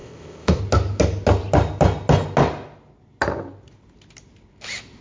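Hammer driving a nail into a pine board: about eight quick blows, roughly four a second, then a single knock shortly after.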